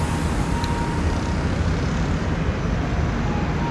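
Steady low rumble of background noise, with a faint click right at the start.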